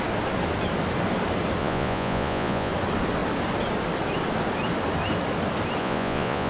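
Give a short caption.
Mountain stream rushing steadily over rocks.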